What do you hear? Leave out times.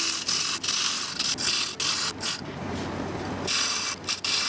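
Bowl gouge cutting spalted beech on a spinning wood lathe: a steady scraping hiss of shavings coming off the bowl, broken many times by brief gaps as the tool lifts off the wood.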